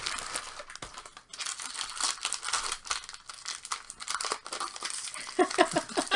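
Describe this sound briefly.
Plastic wrapping and foil trading-card packs crinkling and tearing as a sealed hobby box is opened and its packs are handled. The sound is irregular, with many sharp crackles.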